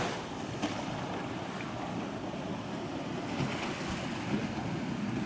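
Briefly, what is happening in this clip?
Wind and waves mixed with the low drone of boat engines running through rough water. The wash swells.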